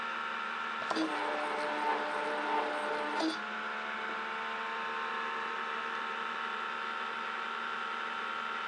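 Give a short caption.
PM600 pump in priming mode.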